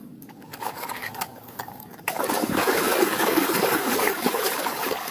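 Light clicks of plastic toys being handled, then about two seconds in, a steady rush of splashing water as a muddy plastic toy car is rinsed in it.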